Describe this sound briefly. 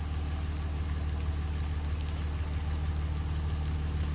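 An engine running steadily at idle, a low, even hum.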